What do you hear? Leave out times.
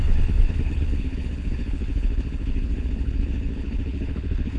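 Kawasaki Ninja 250 motorcycle engine running steadily at low revs, heard from the rider's seat.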